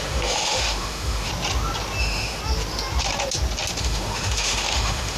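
Thin clear plastic drink bottle, cut into strips, crinkling and crackling as it is handled, in a few short bursts of rustling.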